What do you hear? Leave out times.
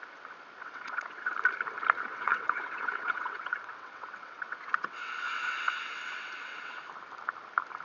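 Underwater ambience picked up by an action camera in its waterproof housing: a steady muffled hiss with many scattered crackling clicks.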